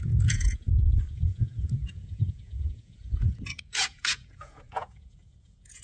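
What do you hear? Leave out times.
Fastening work on the trailer tongue's battery tray and spare-tire hoist mount.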